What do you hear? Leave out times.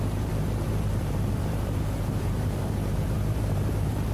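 2014 2-ton Goodman central air conditioner's outdoor condensing unit running just after start-up: a steady hum with the rush of air from the condenser fan.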